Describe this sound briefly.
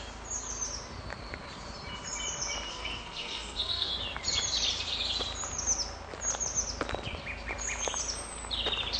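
Several small songbirds chirping and singing, a steady stream of short, quick, high falling notes from more than one bird.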